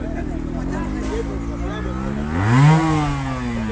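A trials motorcycle's single-cylinder engine running at low revs, then one throttle blip about two and a half seconds in that rises in pitch and falls back.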